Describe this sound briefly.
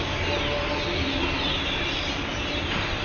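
A dense chorus of many small birds chirping, short calls overlapping without a break, over a steady low background rumble.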